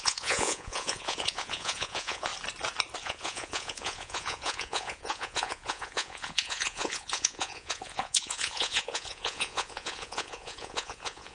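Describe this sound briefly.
Close-miked chewing of spicy beef tripe: steady wet, clicking mouth sounds.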